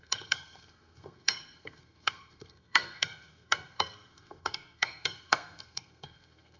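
Stainless steel spoon stirring chopped mango salsa in a glass bowl, clinking against the glass in a string of irregular sharp taps.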